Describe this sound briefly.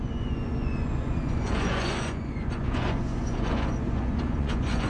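Ratchet of a wheel tie-down strap on a flatbed tow truck being worked: irregular clicking and rattling over a truck engine running steadily.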